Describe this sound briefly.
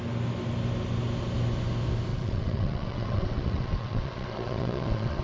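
1993 Comfort-Aire 18,000 BTU window heat pump running through its defrost cycle.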